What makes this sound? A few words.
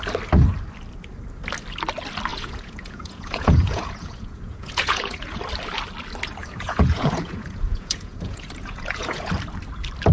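canoe paddle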